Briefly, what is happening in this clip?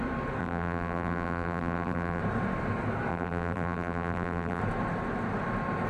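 Massey Ferguson 6150 tractor engine running steadily while pulling a working Welger AP53 conventional baler, heard from inside the cab with a few steady whining tones.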